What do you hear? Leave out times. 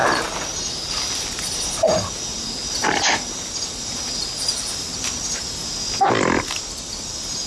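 Apes calling.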